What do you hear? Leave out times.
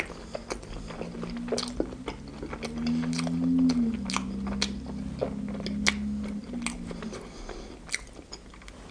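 Close-up chewing of a soft flour-tortilla chicken burrito: wet mouth clicks and smacks throughout.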